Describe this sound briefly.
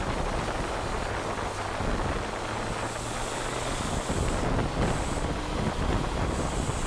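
On-board sound of a motorcycle's inline-four engine under way.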